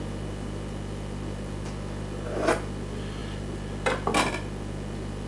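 Kitchen utensils knocking on a work surface while ravioli are cut and shaped: one knock about two and a half seconds in, then two close together about a second later, over a steady low hum.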